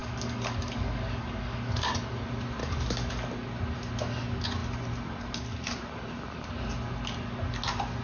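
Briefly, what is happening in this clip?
A dog crunching and chewing pieces of raw celery picked up off a hard floor: irregular crisp crunches scattered throughout.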